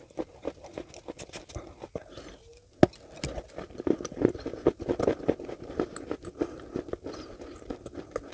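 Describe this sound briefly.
Close-miked mouth sounds of someone biting and chewing a thick wet paste of Turkestan clay: many irregular sticky clicks and smacks, with no steady rhythm.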